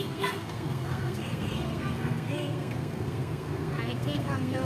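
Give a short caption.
Auto-rickshaw engine running steadily in heavy traffic.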